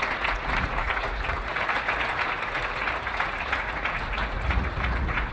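Applause: many people clapping steadily.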